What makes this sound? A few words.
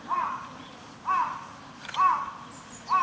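bird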